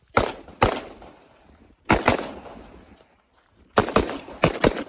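Gunshots fired on a competition shooting stage: two single shots about half a second apart, a quick pair about two seconds in, then four more in two quick pairs near the end.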